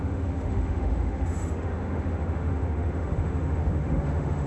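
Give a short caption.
Steady low rumble of a running motor.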